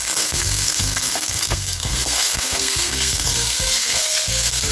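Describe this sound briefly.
Food frying in hot oil in a kadhai, stirred with a spatula.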